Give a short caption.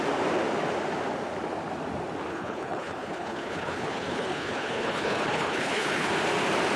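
Ocean surf.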